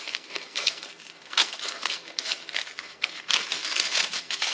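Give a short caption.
Baking paper crinkling and rustling as it is folded and pressed into a pie tin.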